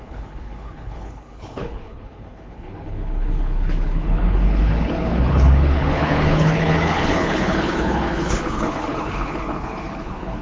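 A bus passing close by on a city street: its engine rumble and road noise swell about two and a half seconds in, peak around the middle and then fade away.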